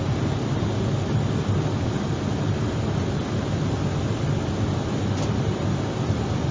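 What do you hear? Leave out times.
Steady whooshing hum of cabin ventilation inside a parked Airbus airliner at the gate, with a low drone underneath and no change in pitch.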